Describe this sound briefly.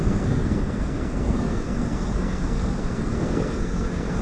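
Wind rushing over the microphone while riding a KTM motorcycle at speed, with the engine running steadily underneath.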